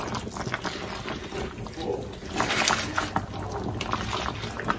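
A pot of chicken soup bubbling faintly at a simmer, with soft splashes and small clicks as handfuls of leafy greens are dropped into the broth.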